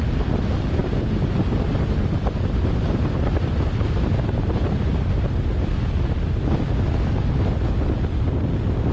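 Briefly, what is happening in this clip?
A moving car's steady wind and tyre noise, an even low rumble that does not change.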